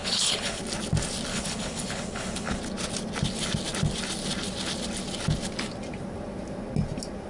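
A circuit board being cleaned with isopropyl alcohol. There is a short burst of brushing about half a second in, then faint scrubbing, broken by several light knocks on the bench. The loudest knock comes about seven seconds in.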